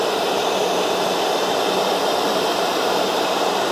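Electric heat gun running steadily: an even rushing blow of air with a faint low motor hum, heating vinyl wrap to soften it at an edge.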